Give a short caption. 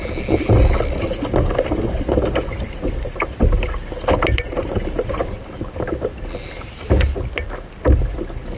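Water sloshing and slapping against a fishing kayak's hull, with irregular knocks and clicks of gear being handled aboard.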